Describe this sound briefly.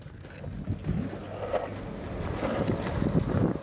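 Longboard on Orangatang Stimulus 70 mm 86a urethane wheels rolling fast down asphalt.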